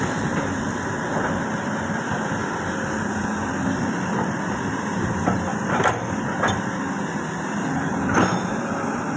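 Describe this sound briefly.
Komatsu PC200-6 hydraulic excavator working: its diesel engine runs steadily under hydraulic load as the boom and bucket move and the upper body swings. Short sharp knocks and clanks come now and then.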